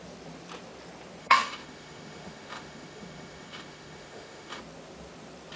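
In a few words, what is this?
ticking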